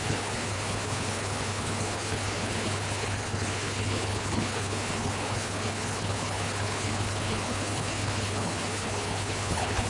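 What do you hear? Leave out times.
Dry fish curry simmering in a non-stick pan, the gravy bubbling and sizzling in a steady patter, over the induction cooktop's constant low hum.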